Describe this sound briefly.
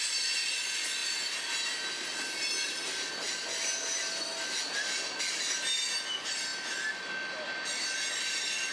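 Freight cars (boxcars and covered hoppers) of a long freight train rolling past, their steel wheels squealing with several steady high-pitched tones over the running noise of the train.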